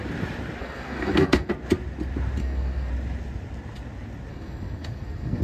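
A truck tire on its steel wheel being handled and set down onto a tire changer's turntable: a cluster of knocks and clanks about one and a half seconds in, with a few lighter knocks before and after, over a low rumble.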